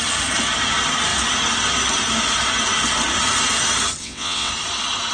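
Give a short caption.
Cold water running from a kitchen tap into a stainless steel sink, splashing over a piece of raw pork that is being rinsed and turned by hand under the stream.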